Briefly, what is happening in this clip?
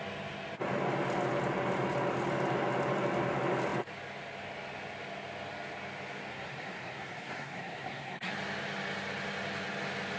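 1963 Adcock & Shipley 1AG milling machine running under power, a steady mechanical hum heard in several short clips that cut from one to the next.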